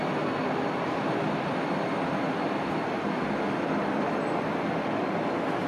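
Matterhorn Gotthard Bahn Deh 4/4 electric locomotive hauling a rake of coaches away at low speed. There is a steady rumble of wheels on the rails, with a faint, high, steady whine.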